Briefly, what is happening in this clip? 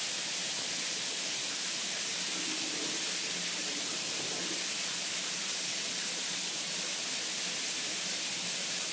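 Running shower heads spraying water onto tiled walls: a steady, even hiss of falling water.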